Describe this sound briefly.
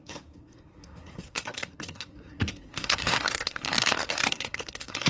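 Foil blind-bag packet crinkling as it is handled and torn open.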